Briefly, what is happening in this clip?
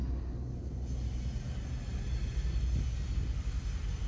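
Freight train moving along the track at a distance.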